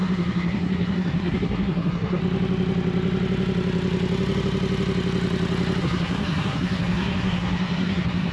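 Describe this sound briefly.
2017 Yamaha FZ-10's crossplane inline-four idling steadily through an aftermarket exhaust.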